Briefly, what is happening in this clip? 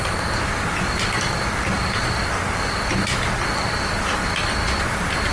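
Computer keyboard typing in quiet, irregular clicks, a few of them sharper than the rest.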